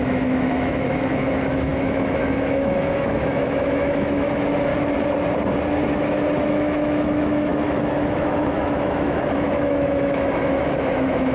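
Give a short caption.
Inside a Chiba New Town Railway 9000 series electric train running through a subway tunnel: a steady rush and rumble of wheels on rail.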